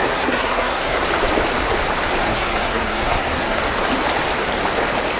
Olsztyn, Łyna, Most Św. Barbary - Lyna river